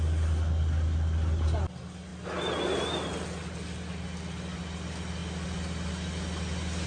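Milking parlour machinery running with a steady low drone that cuts off abruptly about one and a half seconds in. Then a short hissing rush of about a second and steady watery noise with a fainter hum, as the milking clusters are flushed with water.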